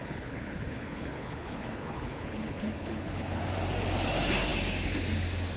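City road traffic passing close by. A red bus goes past near the microphone: its low engine rumble and tyre noise swell about three and a half seconds in and then fade as cars follow.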